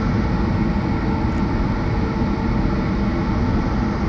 Stadtkern, Essen, Deutschland - essen, dellbrügge, ventialtion
An einem Gebäude auf dem Bürgersteig. Der Klang einer Ventilation die aus einem Rohr in der Gebäude Wand kommt. Im Hintergrund Fussgänger und einzelne Fahrzeuge.
At a building on the pavement. The sound of a ventialation coming out of the building wall. In the background passing by passengers and cars.
Projekt - Stadtklang//: Hörorte - topographic field recordings and social ambiences